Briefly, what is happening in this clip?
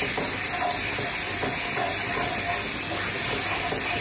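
Milk sizzling and bubbling in a hot butter-and-flour roux in a nonstick pan.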